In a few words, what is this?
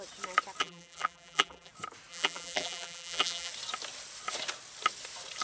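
food preparation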